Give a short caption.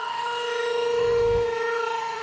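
Twin 64mm electric ducted fans of a Dynam A-10 RC jet whining in flight.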